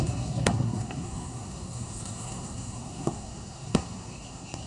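Soldering iron held on a fluxed stained-glass frame joint: faint sizzle of the flux with scattered sharp crackling clicks as it spits and the 60/40 solder flows.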